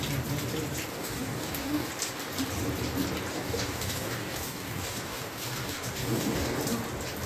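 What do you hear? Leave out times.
Steady rain falling.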